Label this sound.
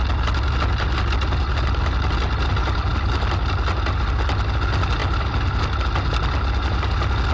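aircraft engine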